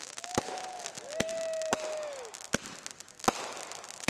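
Consumer fireworks going off: sharp bangs of bursting shells about once a second, with crackling between them. Two drawn-out whistling tones sound in the first half, the second longer and dropping in pitch at its end.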